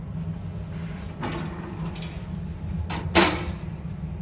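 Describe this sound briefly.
A steel knife blade is laid on the wire rack of a small toaster oven with a sharp metallic knock, after scrapes of handling.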